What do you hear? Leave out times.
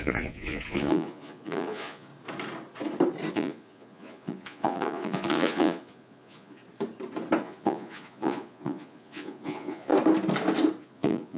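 Irregular knocks and rattles of a plastic jug being pushed by a small dog against a glass door and its pet flap.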